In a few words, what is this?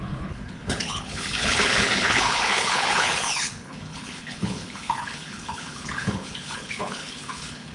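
water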